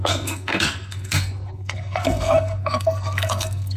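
Ladle clinking against a metal pressure cooker and stirring the thick cooked chickpea curry inside. It starts with a few sharp metallic knocks, then goes on as softer scraping and stirring.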